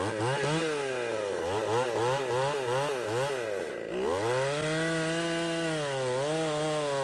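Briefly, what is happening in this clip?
Two-stroke chainsaw cutting into a pine trunk during a felling cut.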